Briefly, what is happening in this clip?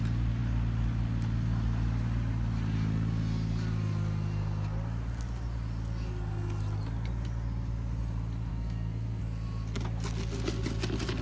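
Mini excavator's diesel engine running steadily under working load as the hydraulic arm and bucket move.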